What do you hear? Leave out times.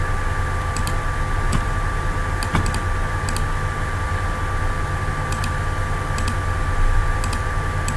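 Irregular, scattered clicks of a computer keyboard and mouse being used at a desk, over a steady background hum.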